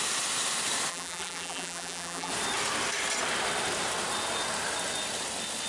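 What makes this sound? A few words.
frying pan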